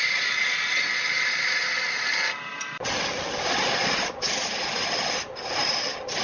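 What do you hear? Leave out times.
Wood lathe running while a hand-held turning tool cuts into a spinning wood blank, a continuous scraping, shaving noise over the machine's steady hum.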